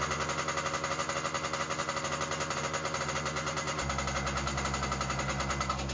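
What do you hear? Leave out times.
Puch Maxi moped's 70 cc two-stroke single-cylinder engine running loud through a cheap straight chrome 'cigar' exhaust just after starting.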